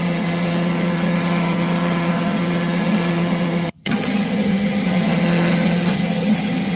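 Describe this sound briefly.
Engineer's lathe running with its chuck spinning, a steady hum.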